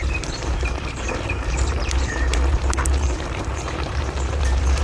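Wok of noodles and sauce cooking over an open wood fire, with a faint fizzing, a few sharp clicks about two and three seconds in, and a low rumble that grows stronger toward the end.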